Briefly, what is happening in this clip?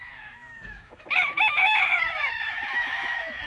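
Several roosters crowing one after another, some crows overlapping.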